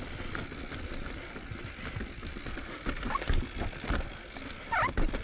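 Commencal full-suspension mountain bike rattling over a wooden trail structure, with scattered knocks. About four and a half seconds in there is a short squeal that falls in pitch.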